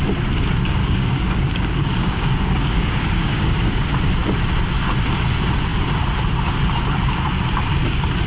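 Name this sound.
car interior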